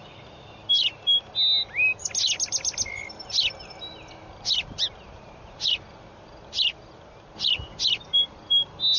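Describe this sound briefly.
Sparrow chirping.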